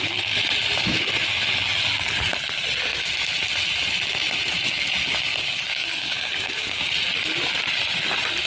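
Shamuk (snail) meat, called oysters by the cook, frying in hot oil in a kadai: a steady sizzle with scattered small spits and pops.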